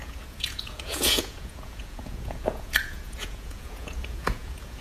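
Close-up eating sounds of a person taking soft mousse cake from a spoon: wet mouth and chewing noises with scattered sharp clicks, the loudest burst about a second in.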